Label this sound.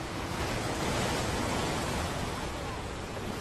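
noise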